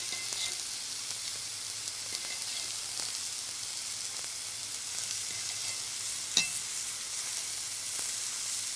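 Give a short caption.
Cubed Wagyu steak sizzling steadily on a hot flat-top griddle.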